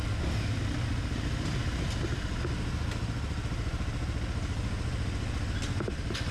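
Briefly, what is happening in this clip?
Police patrol motorcycles riding through streets.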